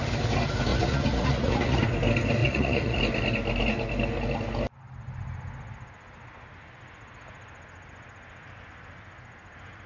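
A classic muscle car's engine running as the car drives slowly past at low revs; the sound stops abruptly about four and a half seconds in, leaving only faint outdoor background.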